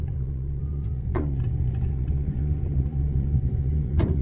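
Mini excavator's engine running steadily while it handles railroad ties with tongs on a chain, with three sharp knocks over the engine sound, the first about one and a half seconds in and the other two near the end.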